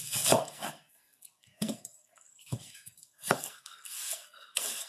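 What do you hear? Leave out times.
Chef's knife slicing a sweet Vidalia onion thin on a plastic cutting board, each cut ending in a knock of the blade on the board.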